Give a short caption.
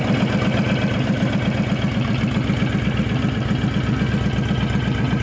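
Honda VT1300CX Fury's 1312 cc V-twin idling steadily through an aftermarket Cobra exhaust, its pulses even and its speed unchanging.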